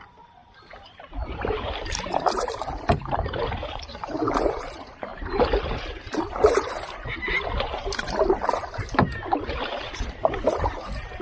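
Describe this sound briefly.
Canoe paddling on a river.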